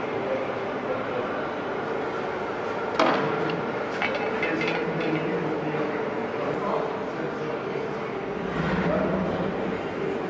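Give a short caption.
Steady hum of workshop machinery holding a couple of steady tones, with a few sharp metal clinks and knocks as a cast-iron taper bush and pulley are handled.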